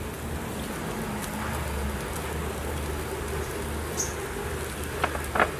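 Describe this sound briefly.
Steady outdoor background hiss with a low hum, and a few light clicks of spoons against plates while people eat.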